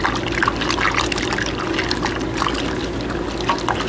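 Clothes being kneaded by hand in soapy water inside a metal ammo can: steady sloshing and squelching with small irregular splashes.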